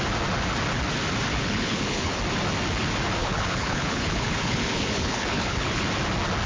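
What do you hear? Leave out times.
Constant, heavily clipped wall of distorted noise: many copies of the Alberta emergency alert alarm stacked and pitch-shifted on top of one another until no single alarm tone stands out. It stays at the same deafening level without a break.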